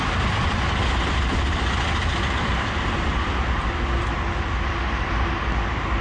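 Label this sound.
traffic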